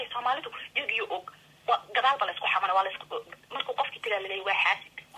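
A person talking over a telephone line, the voice thin and narrow, with the top end cut away.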